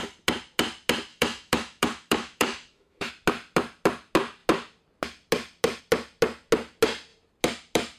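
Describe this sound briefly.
Claw hammer driving nails into cedar fence-board wood with quick, light blows.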